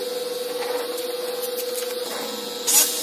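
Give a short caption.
Compressed-air spray gun hissing in bursts as it sprays clear coat onto wooden boards, with a steady hum underneath.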